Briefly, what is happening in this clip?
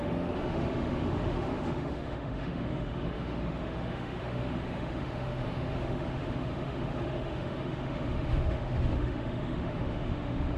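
Kia Bongo 3 light truck driving along the road: steady diesel engine and road noise, the engine note shifting in pitch a few times.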